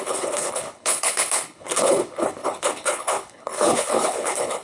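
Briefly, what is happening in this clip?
Metal spoon scraping and stirring flour through a wire mesh sieve over a steel bowl: a steady run of quick rubbing, scratching strokes.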